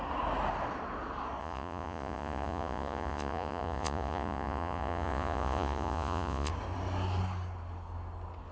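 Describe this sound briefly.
Race convoy cars passing one after another along the road, under spectators' chatter and a steady low wind rumble on the microphone.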